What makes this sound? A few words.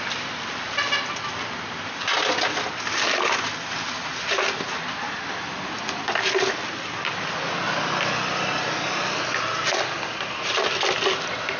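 container handling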